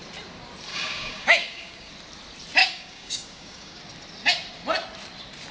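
A pitbull giving about five short, high yelps, each rising quickly in pitch, spread over a few seconds.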